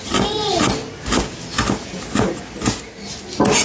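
A steady series of sharp taps or knocks, about two a second, with a child's voice briefly in the first second.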